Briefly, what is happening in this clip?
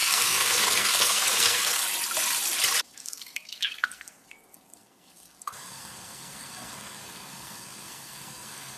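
Kitchen faucet running into a stainless steel sink as vegetables are rinsed under the stream: a steady loud rush of water in three stretches.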